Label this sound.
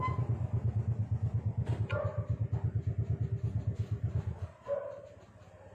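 engine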